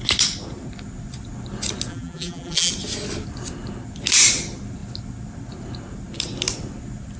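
The James Brand Carter XL folding knife being flicked open and shut: several sharp metallic clicks of the VG-10 blade swinging out and snapping against its slide lock, spread over the seconds, the loudest about four seconds in.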